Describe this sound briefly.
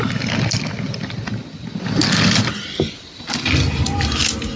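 Toy subway train rolling out along its track.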